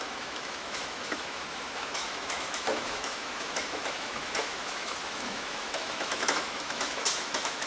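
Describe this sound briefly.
Rain falling on a hard wet surface.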